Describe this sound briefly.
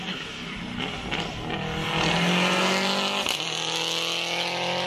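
Subaru Impreza rally car's turbocharged flat-four engine accelerating hard past.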